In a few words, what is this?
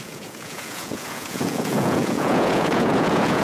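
wind noise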